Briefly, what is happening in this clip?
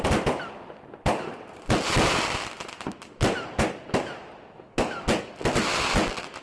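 WECO 'Eruption' consumer firework battery firing its shots one after another.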